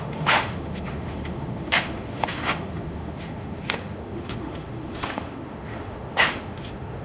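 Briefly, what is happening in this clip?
Scattered short scrapes and clicks, about eight of them and a few quite loud, as a crashed Titan 450 RC helicopter is picked up and handled on concrete; its motor and rotor are not running.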